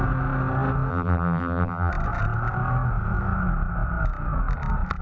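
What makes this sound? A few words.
snowmobile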